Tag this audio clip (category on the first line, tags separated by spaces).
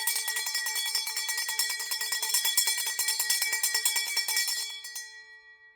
Sound effects > Objects / House appliances
Blue-brand hand shake